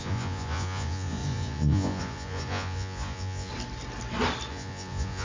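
Hampden 17-jewel mechanical pocket watch ticking, a fast, even, faint tick from the serviced movement running. About one and a half seconds in there is a dull bump, and a little later a brief rub, as the watch is handled.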